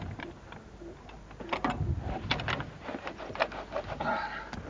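Irregular knocks, clicks and rustling of bags and a cooler being pushed and packed into the rear cargo space of an off-road vehicle.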